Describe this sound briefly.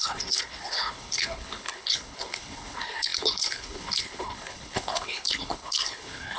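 Children chewing instant fried noodles (pancit canton) close to a clip-on microphone, with frequent wet mouth clicks and smacks at irregular intervals.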